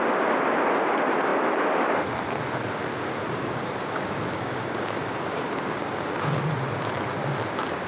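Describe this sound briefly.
Outdoor ambience that switches back and forth between a steady, loud rushing noise and quieter stretches of insects chirping in grass.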